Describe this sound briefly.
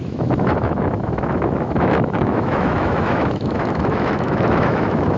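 Motorbikes and a car crossing the steel-plated deck of a suspension bridge, their engines and tyres on the steel plates making a continuous rumble with a crackly edge. Wind buffets the microphone.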